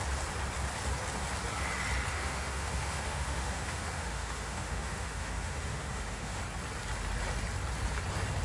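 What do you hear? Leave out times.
Jets of a decorative fountain spraying and splashing into its basin: a steady rush of falling water.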